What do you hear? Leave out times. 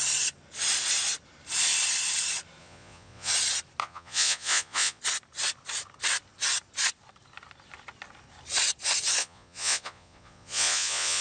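Aerosol can of brake cleaner spraying through its extension straw in many short hissing bursts.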